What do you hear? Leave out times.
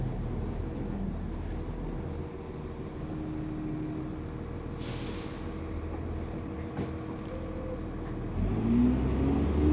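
Dennis Trident 2 double-decker bus's diesel engine heard from inside the saloon.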